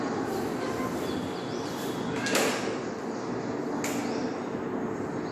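Steady background hiss and hum of a room, with faint short high chirps and two sharp clicks, one about two seconds in and one about three and a half seconds in.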